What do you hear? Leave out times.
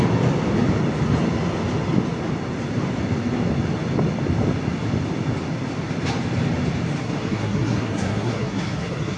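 Freight train of tank wagons rolling past close by: a steady rumble of wheels on rail.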